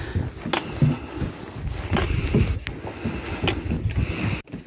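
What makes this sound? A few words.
footsteps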